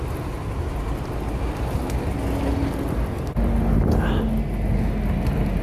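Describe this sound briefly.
Wind and road rumble on a phone microphone riding a scooter through city traffic.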